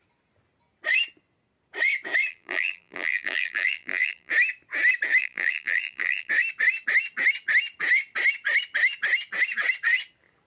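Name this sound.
game call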